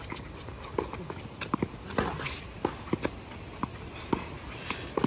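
Tennis rally on a hard court: a series of sharp pops from racket strikes and ball bounces, the loudest about two seconds in, with shoes scuffing between shots.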